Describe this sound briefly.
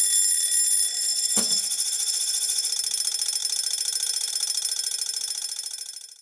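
Twin-bell mechanical alarm clock ringing, high and steady.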